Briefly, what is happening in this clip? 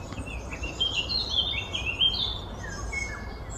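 Birds chirping and calling over a steady low outdoor background hum.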